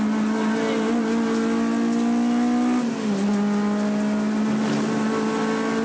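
A Honda's engine heard from inside the car at racing pace. Its note holds high and steady, dips sharply about two and a half seconds in, then climbs gradually as the car accelerates out of the corner.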